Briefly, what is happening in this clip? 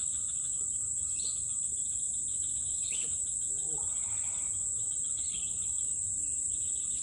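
Steady high-pitched drone of insects in the riverside vegetation.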